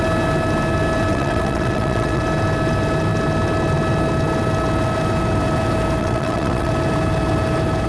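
Helicopter in steady flight, heard from on board: a constant low rumble with a steady high whine at several pitches on top, unchanging throughout.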